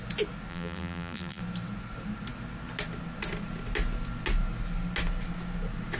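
Irregular light clicks and taps of a small screwdriver and screws on a monitor's sheet-metal mainboard shield as the screws are undone and handled, over a low steady hum.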